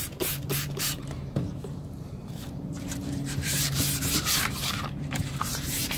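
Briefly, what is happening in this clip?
Hand sanding with a sheet of 220-grit wet sandpaper rubbed back and forth over a painted graphic on a wetted wooden tabletop, distressing the lettering.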